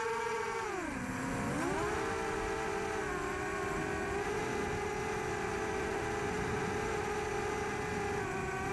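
Brushless motors of a 250-size racing quadcopter on a 4S battery whining in a stack of pitches that follow the throttle. The pitch dips sharply about a second in, climbs back and holds steady, then rises again near the end. A short knock comes right at the start.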